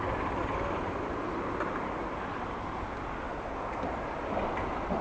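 Steady city street noise of traffic heard from a moving bicycle, with a few brief clicks.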